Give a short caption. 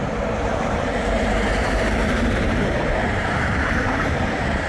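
Wind buffeting the microphone, with a low rumble throughout.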